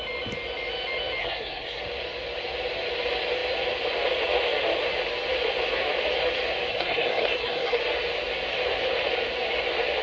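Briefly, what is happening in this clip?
Radio static from a Reecom weather alert radio tuned to a weak FM signal.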